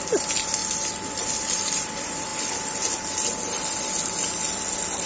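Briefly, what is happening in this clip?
Steady hiss and patter of a garden hose jet spraying onto a wet concrete path.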